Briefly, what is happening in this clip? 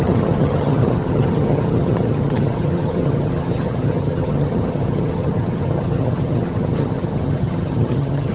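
Car engine and tyre road noise heard from inside the cabin while driving.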